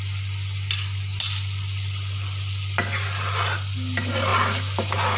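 Teriyaki sauce bubbling and sizzling in a nonstick frying pan as it reduces to thicken. A spatula clicks lightly twice, then stirs and scrapes through the sauce from about two and a half seconds in. A steady low hum runs underneath.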